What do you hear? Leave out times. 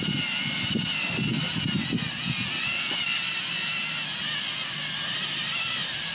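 Lego Mindstorms EV3 robot driving on rubber Technic tank tracks: a steady, wavering whine from its electric motors.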